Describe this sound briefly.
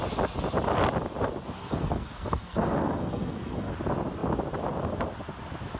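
Two coupled Class 170 Turbostar diesel multiple units departing, their underfloor diesel engines working hard, with the engine note stepping up in pitch as the train accelerates. Wheel and rail noise swells as the coaches pass close by.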